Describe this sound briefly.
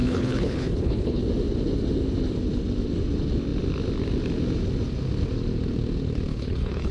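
Motorcycle engine heard from an on-board camera, its revs rising and falling repeatedly as the bike rides through a run of bends, with a heavy rumble of wind over the microphone.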